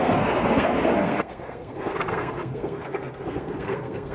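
Jet engine roar from Blue Angels jets flying overhead, cutting off abruptly about one and a half seconds in. A quieter jet rumble runs on after the cut and swells again near the end.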